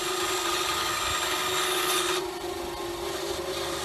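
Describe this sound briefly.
Benchtop bandsaw running with a steady hum while its blade saws rounded corners out of an oak board.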